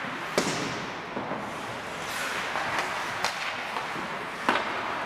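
Sharp clacks of hockey sticks and puck during ice hockey play: three clear strikes, about half a second in, past the middle and near the end, with fainter ones between, over a steady hiss.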